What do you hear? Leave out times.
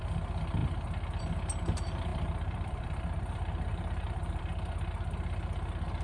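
Tractor diesel engine idling steadily behind a rear-mounted forestry winch, with a few brief knocks.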